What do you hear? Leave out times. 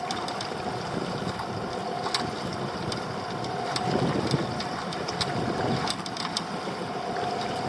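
Small fishing boat's engine running steadily.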